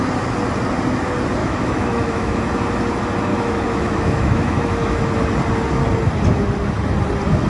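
Caterpillar 992G wheel loader's diesel engine running hard as the loader pushes its bucket into a stockpile, with a steady whine over the engine noise that fades out near the end.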